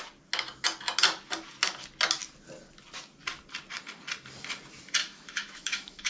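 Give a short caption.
Irregular sharp metallic clicks and clinks of hand tools and nuts as the heating-element flange of an electric storage water heater is unbolted to check its gasket.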